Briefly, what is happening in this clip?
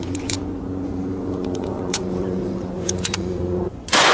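Small metallic clicks of .38 Special cartridges going into the cylinder of a Smith & Wesson Model 64 revolver.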